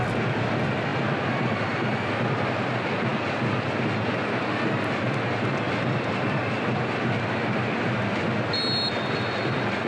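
A large stadium crowd making a steady roar of noise after a goal. A brief high-pitched whistle sounds about eight and a half seconds in.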